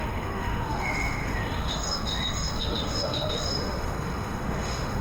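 Outdoor ambience: a steady low background noise with a small bird chirping a quick run of short, high, repeated notes in the middle.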